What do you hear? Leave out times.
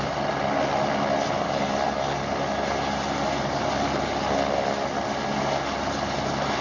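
AgustaWestland AW109 Grand twin-turboshaft helicopter running on the ground with its main rotor turning. Its engine and rotor noise holds steady throughout, with a high tone running through it.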